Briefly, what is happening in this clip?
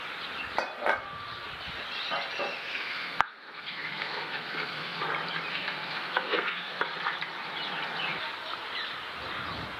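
Potato cubes sizzling in hot oil in a large pot over a wood fire, stirred with a wooden spoon scraping the pot.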